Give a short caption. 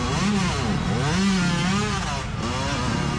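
Several dirt bike engines revving hard and overlapping as the bikes climb through deep mud ruts, the throttles opening and closing over and over.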